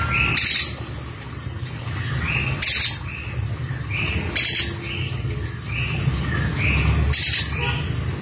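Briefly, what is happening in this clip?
Caged spiderhunter calling.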